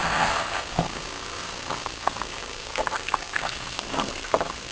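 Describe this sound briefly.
Small handling noises in a plastic kayak.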